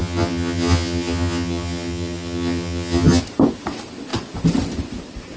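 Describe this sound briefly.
Light, irregular taps and rustles of kittens eating dry kibble from metal bowls and moving over cardboard boxes.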